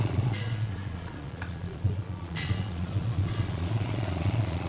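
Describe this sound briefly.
Small step-through motorcycles riding slowly past close by, their engines a steady low rumble.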